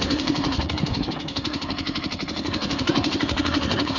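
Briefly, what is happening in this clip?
Single-cylinder diesel engine of a 7.5 kVA generator set running steadily with a rapid, even chugging.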